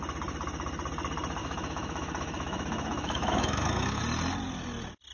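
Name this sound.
tractor engine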